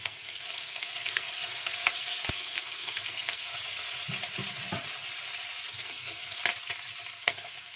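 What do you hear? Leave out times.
Stingray pieces frying in oil in a nonstick wok.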